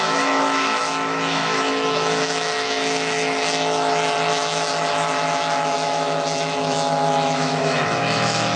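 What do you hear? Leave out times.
Racing lobster boats' inboard engines running flat out, a loud steady multi-toned drone.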